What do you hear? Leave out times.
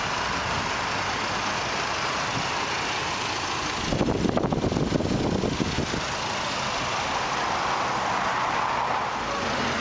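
Steady road noise from highway traffic.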